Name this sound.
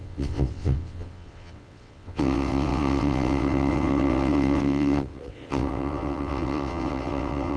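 vehicle motor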